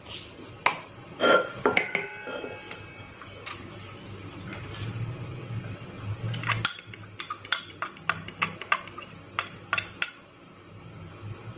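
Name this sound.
fork and bowl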